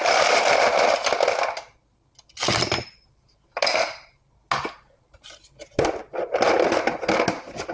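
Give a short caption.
Ice rattling and cracking inside a plastic ice-maker box as it is handled, in three long bursts with shorter knocks and clatters between.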